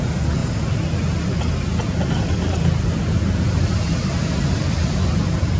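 Steady low rumbling background noise with a light hiss, unchanging throughout.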